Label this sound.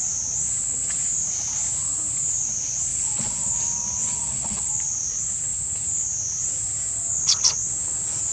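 insects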